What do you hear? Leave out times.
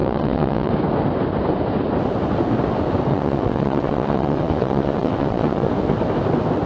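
Steady cockpit noise of a Zenith STOL CH 750 light aircraft on short final with full flaps: the engine and propeller running at reduced approach power, mixed with rushing airflow.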